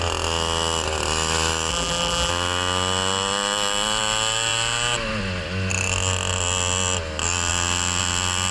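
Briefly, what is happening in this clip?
Racing kart engine heard from onboard.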